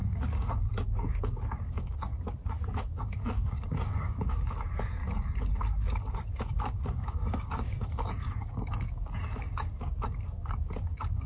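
A man chewing a mouthful of breakfast sandwich, with many small crunches and mouth clicks from its crispy bacon, over a steady low rumble.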